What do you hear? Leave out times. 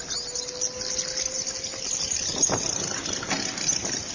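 Bats squeaking and chattering: a dense, continuous high-pitched twittering of many calls.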